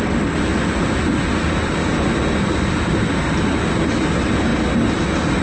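Steady low rumble of a regional train running, heard from inside the passenger carriage, with a few faint clicks.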